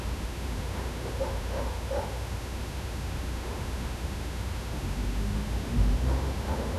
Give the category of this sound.
Soundscapes > Urban